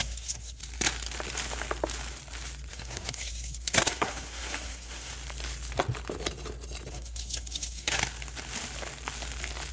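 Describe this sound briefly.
Reformed powder blocks crushed and crumbled in the hands: continuous gritty crunching and crumbling, with many sharp snaps as the pieces break and grind into loose powder.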